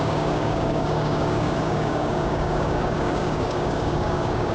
Leffis Key Preserve, Bradenton Beach, Florida, USA - Leffis Key Preserve
Medley of surf and passing motorboats.